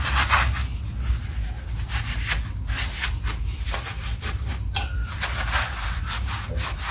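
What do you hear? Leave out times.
A cloth rag rubbing and wiping a Land Rover Defender's handbrake back plate in many short, irregular strokes, cleaning the shoe contact points.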